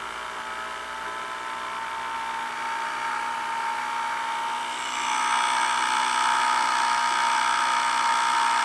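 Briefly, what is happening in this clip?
Johnson 2 hp Seahorse two-stroke outboard motor running steadily under way with a high, buzzing whine.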